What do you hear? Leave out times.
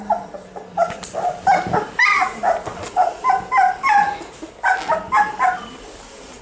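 Two-week-old White Swiss Shepherd puppies whimpering and yelping in a string of short high cries, some drawn out longer.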